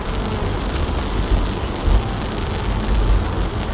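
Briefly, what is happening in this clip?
Steady crackling hiss of a high-voltage overhead power line's corona discharge: the conductors sizzle, sounding as if the cables were frying, from ionisation of the air around them. An uneven low rumble runs underneath.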